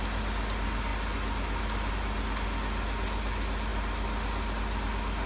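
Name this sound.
engine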